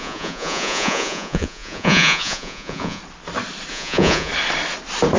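Footsteps going down worn wooden stairs: a few heavy, uneven treads roughly a second apart, with scuffing in between.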